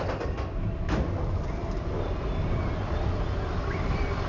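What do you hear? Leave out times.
Expedition Everest roller coaster train rolling along its steel track.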